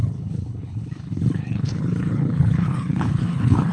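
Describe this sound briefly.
Dirt bike engines revving as the bikes climb a steep dirt trail.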